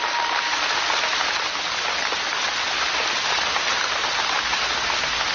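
Rain falling on bare rock: a steady hiss of rain with many small tapping drops.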